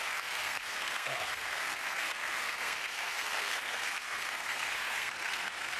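Studio audience applauding steadily throughout.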